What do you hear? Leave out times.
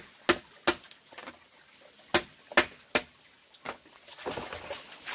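Water scooped from a plastic basin and poured out, splashing onto a bamboo-slat floor in several stretches, with sharp knocks now and then as the scoop and basins are handled.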